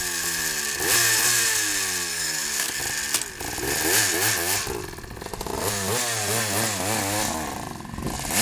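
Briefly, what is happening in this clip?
Suzuki PE175 two-stroke dirt bike engine revved in repeated throttle blips, the pitch climbing and falling back each time.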